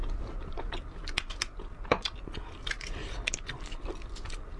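Close-miked chewing and the crackle of a boiled fertilized egg's shell being broken and picked open with the fingers: a string of sharp, uneven clicks.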